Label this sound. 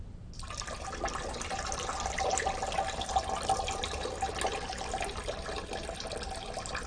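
urination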